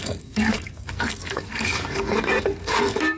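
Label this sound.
pouring water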